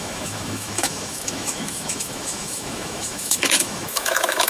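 Scissors snipping through a thin plastic sheet: a single snip about a second in, a few sharp snips around three and a half seconds, then a quick run of lighter clicks and crackles from the cut plastic strip near the end.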